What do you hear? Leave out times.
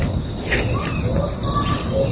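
Birds chirping and calling in open farmland, over a faint steady high-pitched whine.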